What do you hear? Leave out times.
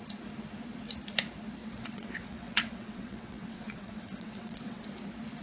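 A few small, sharp clicks of fingers handling an iPhone 6 battery and its adhesive strip while folding the tabs around the battery's edge.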